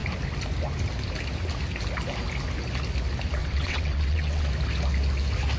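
Steady trickling of water over a low rumble, with scattered faint ticks.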